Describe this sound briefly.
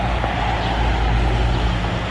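Fast-flowing river in spate rushing under a low footbridge: a steady hiss of churning water.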